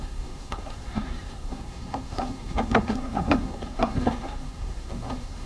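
Hand screwdriver turning a screw into a lawnmower's plastic side fairing: a run of irregular small clicks and ticks, busiest in the middle.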